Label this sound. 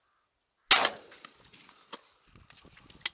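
shotgun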